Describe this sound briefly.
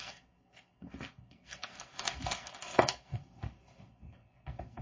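Parchment paper rustling, with a few sharp clicks, as a slice of bread is handled on a metal loaf pan.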